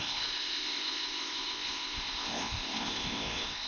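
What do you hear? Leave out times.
Cordless drill spinning a Power Plucker rubber-finger chicken-plucking attachment at full speed, a steady motor whine. The pitch sags briefly a few times as a scalded chicken is pressed into the spinning fingers to strip its feathers.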